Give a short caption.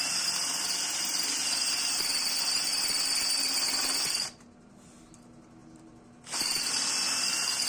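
WAP K21 21 V cordless drill-driver running under load, drilling a hole into a steel piece held in a vise.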